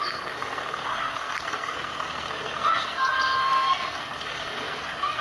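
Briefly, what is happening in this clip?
Four-wheel drive's engine running at low speed as it creeps down the bank into a rocky river crossing. Short whistles and chirps come and go.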